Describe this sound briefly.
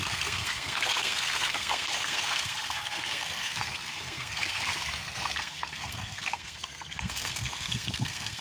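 Many small splashes merging into a steady fizzing of water as a dense school of milkfish churns at the pond surface.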